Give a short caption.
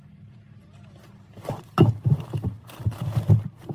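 Bags and gear being handled in an open car trunk right by the microphone.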